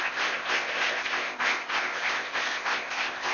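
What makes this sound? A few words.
crowd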